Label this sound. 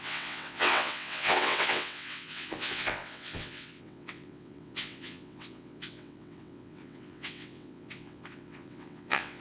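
food packaging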